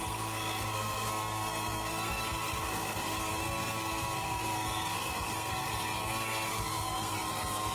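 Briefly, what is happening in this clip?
Small engine of a PC-351E rice paddy weeder running steadily at a constant speed while it drives its rotary weeding wheels, with a wavering higher whine over the engine note.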